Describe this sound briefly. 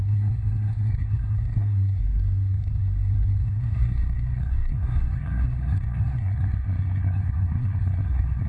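Polaris 800 twin ATV engine running under the rider, its low note rising and falling as the throttle changes over rough trail, with a few brief rattles from the machine.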